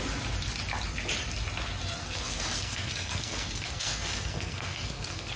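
Chicken bites deep-frying in hot oil in a karahi: a steady crackling sizzle, with a short clink about three and a half seconds in.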